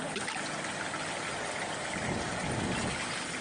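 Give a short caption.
Steady trickle of flowing water from an irrigation canal.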